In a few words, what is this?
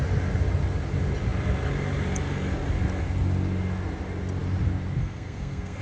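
engine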